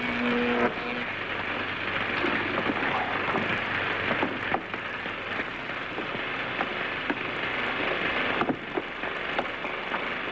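A steady rushing, hissing noise with scattered faint clicks; a couple of held tones cut off about half a second in.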